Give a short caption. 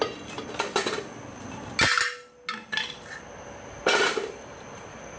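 Steel drum-brake hardware (shoes, return springs and small clips) clinking and rattling as it is worked off the backing plate of a Ford 9-inch rear axle.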